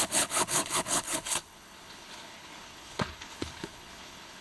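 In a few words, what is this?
woodworking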